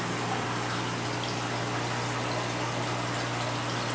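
Aquarium water bubbling and trickling steadily as streams of air bubbles rise through the tank, over a constant low hum of running aquarium pumps.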